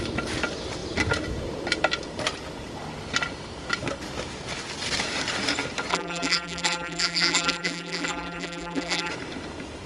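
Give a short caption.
Old-fashioned hand-cranked popcorn popper being turned.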